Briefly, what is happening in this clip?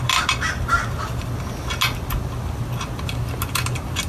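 Small steel brake-rotor hardware (bolts, washers, anti-knockback springs and bobbins) clicking and clinking against each other and the AP Racing rotor ring as it is fitted by hand. The clicks are scattered and light, with a few sharper ones.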